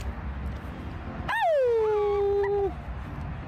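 A long drawn-out vocal call about one and a half seconds in: it starts high, slides down, then holds one steady pitch for about a second before breaking off. Underneath runs a steady low rumble.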